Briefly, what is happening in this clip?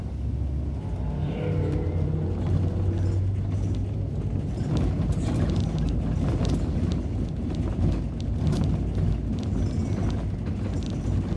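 City bus driving, heard from on board: steady engine and road rumble with light rattles.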